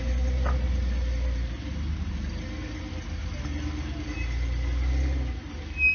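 Flat-fender Willys Jeep engine running at low revs under load while crawling up a rock ledge, swelling twice as the throttle is fed in. A short, sharp high squeak near the end.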